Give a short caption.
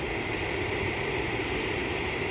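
Steady outdoor background hiss with no distinct calls, splashes or other events.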